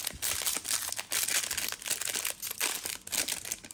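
Foil wrapper of a 2023 Topps Series 2 baseball card pack crinkling and tearing as it is ripped open and peeled off the stack of cards. The crinkling is a dense run of sharp crackles, with one loud crackle about two and a half seconds in.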